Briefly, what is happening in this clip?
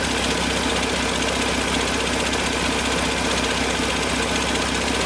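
A 2019 Paccar MX-13 inline-six diesel engine idling steadily, running bare on an engine stand out of the truck.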